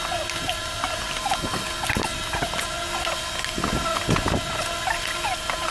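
Cardboard firework fountain cones being handled and set down one by one on a tile floor, with a few sharp knocks and light rustling. Faint short squeaks come again and again in the background.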